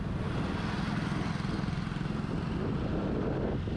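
Honda SH150 scooter's single-cylinder engine running as the scooter is ridden along a street, a steady low rumble.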